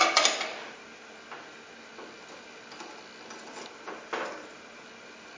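Small lab vessels being handled: a quick rapid cluster of clicks and clinks just after the start, the loudest thing here, then a few scattered light taps.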